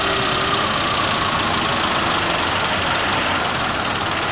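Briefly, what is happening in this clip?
Construction-site machinery running with a steady engine drone.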